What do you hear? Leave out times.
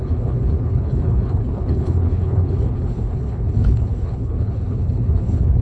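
Steady road and engine rumble of a car cruising at highway speed, heard from inside the cabin.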